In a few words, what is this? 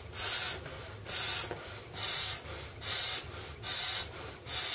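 breathing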